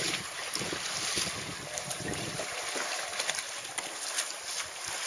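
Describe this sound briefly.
Water splashing and lapping around a sea kayak as it is paddled, with wind on the microphone; a few sharper splashes stand out.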